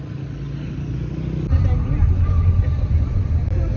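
Open-air street traffic noise, then about a second and a half in an abrupt change to the steady, louder low rumble of a car's engine and road noise heard from inside the moving cabin.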